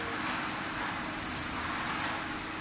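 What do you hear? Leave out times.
Steady workshop machinery noise: a constant hum under a hiss.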